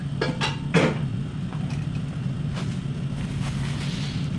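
A wooden spatula knocking and scraping against a pot a few times in the first second as the last of the braised chicken is scraped onto a plate, over a steady low hum.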